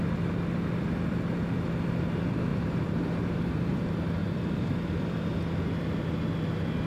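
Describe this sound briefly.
Honda CBR650R's inline-four engine running steadily at cruising speed, with wind noise rushing over the microphone.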